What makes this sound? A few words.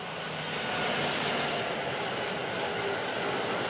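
freight train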